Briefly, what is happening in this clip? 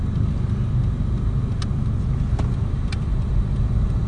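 Toyota car driving, heard from inside the cabin: a low engine and road rumble.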